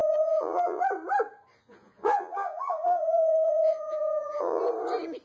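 German Shepherd howling, set off by fire engine siren sounds. There are two long howls, each held on one steady note and then breaking into a wavering warble, with a short yip near the end.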